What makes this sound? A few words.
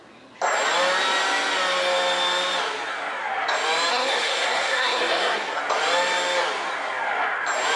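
ducted fan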